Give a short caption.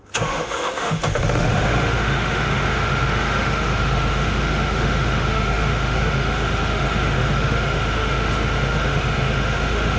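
LS compact tractor's diesel engine cold-started after glow-plugging.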